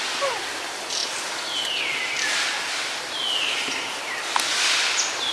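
Forest ambience: an animal call that sweeps down in pitch, repeated about every two seconds over a steady high hiss.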